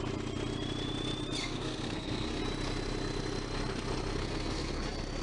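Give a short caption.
A diesel locomotive heard at a distance beyond trees with a faint rising whine.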